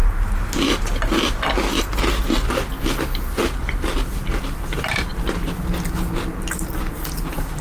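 Two people biting into chocolate sandwich cookies, Oreo and a store-brand copy, and chewing them. The bites make crisp crunches right at the start, followed by scattered crunching as they chew.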